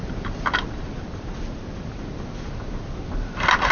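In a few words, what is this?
airsoft gun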